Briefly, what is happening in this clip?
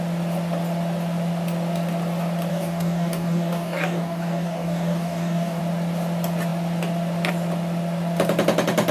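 Hand-held immersion blender running steadily with a low motor hum while it purées thick rice and fish porridge in a pot.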